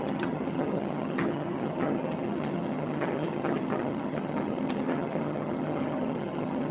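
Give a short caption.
Diesel engine of a rubber-tired logging skidder running steadily under way on a rough woods trail, with frequent clanks and rattles from the machine.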